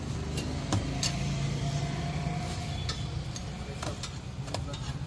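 Parathas sizzling on a large flat iron griddle (tawa), with a few sharp taps and scrapes of a metal spatula, over a steady low rumble of traffic.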